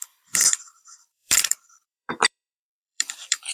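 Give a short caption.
Chocolate bar wrapper crinkling as it is peeled off.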